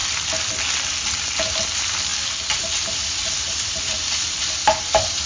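Minced pork and chopped garlic sizzling steadily in hot oil in a wok, stirred and broken up with a wooden spatula that scrapes across the pan, with two sharper knocks about five seconds in.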